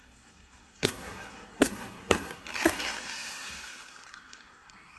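Fireworks exploding: four sharp bangs within about two seconds, with echoing rumble trailing off after the last one.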